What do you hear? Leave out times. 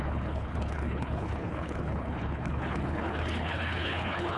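Cabin noise of a moving vehicle: a steady low engine hum under an even rush of road and wind noise.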